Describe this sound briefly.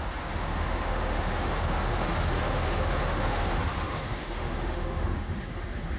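Chevrolet Corvette's 400 hp LS2 V8 idling steadily, with a stretch of rushing noise over it in the later middle part.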